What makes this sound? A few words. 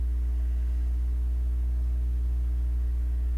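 electrical hum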